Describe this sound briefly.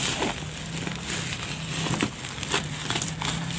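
Plastic mailer bag and clear packing tape of a parcel crinkling and crackling as it is handled and turned over, with irregular rustles and small clicks.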